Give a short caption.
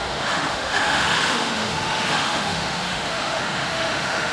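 Farm tractor engine running steadily under load as it hauls a boat trailer up a ramp out of the water, a steady low drone.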